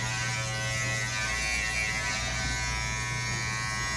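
Electric hair clippers running with a steady buzz during a home haircut.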